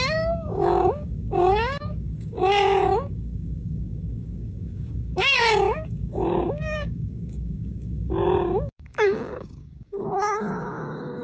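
A domestic cat meowing repeatedly in drawn-out calls with a wavering pitch, about seven calls; partway through the sound cuts to another cat meowing in shorter calls.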